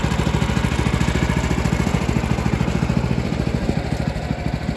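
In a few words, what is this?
sawmill engine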